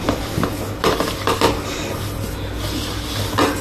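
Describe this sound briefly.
Paneer and boiled-potato kofta mixture being mashed and mixed by hand in a bowl, with irregular clicks and knocks of fingers and bowl.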